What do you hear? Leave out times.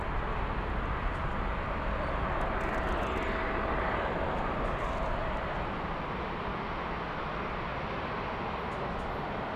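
Airbus A350-941's two Rolls-Royce Trent XWB turbofan engines running at taxi power.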